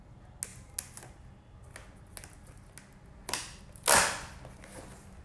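Hands opening a taped cardboard box: a few light clicks and taps on the cardboard, then a short ripping rasp of packing tape pulling away from the cardboard a little after the middle, the loudest sound.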